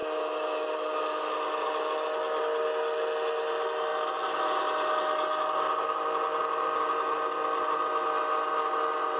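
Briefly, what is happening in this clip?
Homemade rotating-rod generator prototype running: a loud, steady whine with an even hum that holds one pitch throughout.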